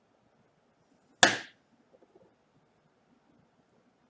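A penny being tossed: one sharp smack as the coin comes down, with a brief ring, then a few faint ticks.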